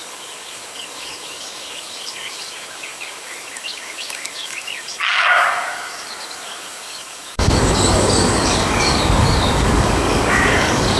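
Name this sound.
deer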